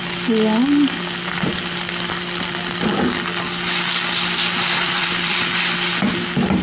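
Sliced tomatoes and bell pepper sizzling in oil in a frying pan as they are stirred. The sizzle grows louder a little past halfway, and there are a few sharp knocks near the end.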